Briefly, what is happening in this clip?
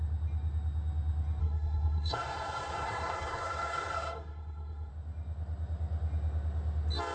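Norfolk Southern diesel locomotive approaching, its engine's low drone growing steadily louder.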